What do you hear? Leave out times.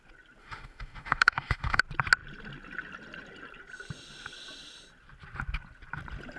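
Scuba regulator breathing heard underwater through a camera housing.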